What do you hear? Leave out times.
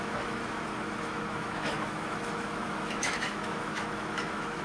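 Sawmill machinery running with a steady hum, broken by a few sharp knocks and clatters of wood and metal as the log is handled on the carriage.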